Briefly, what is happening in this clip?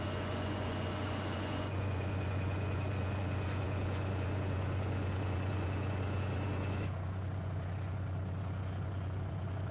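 Heavy diesel engine of a tank-chassis vehicle running steadily at idle, with a steady high whine over it.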